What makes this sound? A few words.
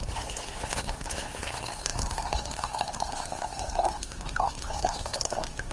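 pouring water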